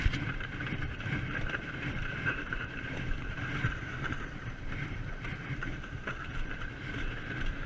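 Plastic sleds scraping as they are dragged over rough, snow-crusted ice: a steady scraping hiss that rises and falls unevenly, with small ticks throughout. A sharp click comes right at the start.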